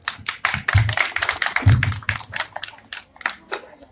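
Applause from a small audience: many irregular hand claps that thin out and die away over the last second.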